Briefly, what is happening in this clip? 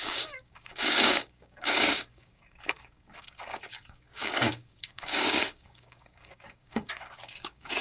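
Close-miked eating of cold spicy bibim-myeon noodles with turban shell meat. Soft wet chewing and mouth clicks come first.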